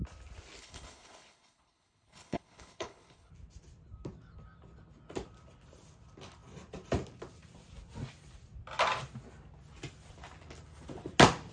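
A large cardboard box being cut open and its flaps pulled back: scattered rustles and scrapes of cardboard and tape, a longer scraping noise near the middle, and a sharp knock or slap about eleven and a half seconds in, the loudest sound.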